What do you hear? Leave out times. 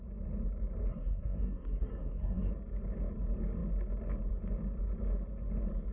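Steady wind rush and tyre-on-asphalt road noise on a bicycle's handlebar-mounted camera microphone while riding at speed, with a couple of faint clicks.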